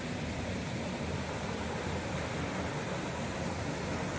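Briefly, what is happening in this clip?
Steady, even rush of falling water from a small waterfall.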